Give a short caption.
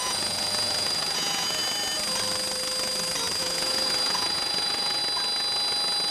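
Steady hiss with several thin, steady, high-pitched tones over it; a lower tone switches on and off and short beeps come and go.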